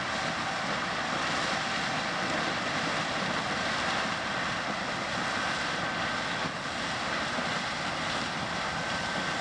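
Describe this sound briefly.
Massey Ferguson 9540 combine harvesting corn.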